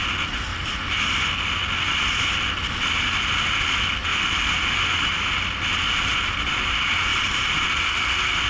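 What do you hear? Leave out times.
Yamaha Super Ténéré's parallel-twin engine running at a steady cruising pace on a dirt track, with tyre and wind rush on the camera microphone.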